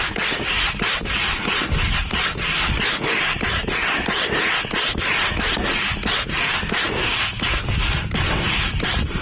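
Hand pump pushing air through its hose into an inflatable stand-up paddleboard, with quick even strokes of rushing air, about three a second; these are the last strokes topping up the board's pressure. The pumping stops just before the end.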